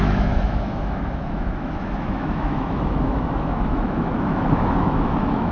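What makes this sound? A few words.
road traffic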